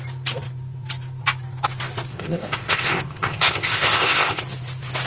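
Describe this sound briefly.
Scattered light clicks and knocks of aluminum closet drawers and their runners being handled and fitted.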